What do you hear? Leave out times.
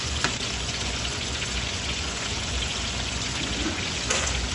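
Coated pork pieces deep-frying in hot oil in a wok: a steady sizzle, broken by scattered clicks and scrapes of a spatula stirring against the wok.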